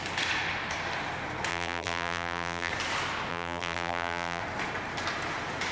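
Ice hockey game sounds: skates scraping the ice and short knocks of sticks and puck over steady arena noise.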